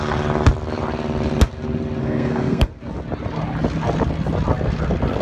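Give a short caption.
Six sharp pyrotechnic airburst bangs, simulated anti-aircraft fire, over the steady drone of piston-engined propeller warplanes.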